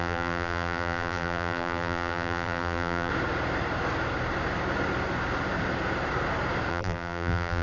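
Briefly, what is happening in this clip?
Fire engine's diesel engine idling, a steady low rumble.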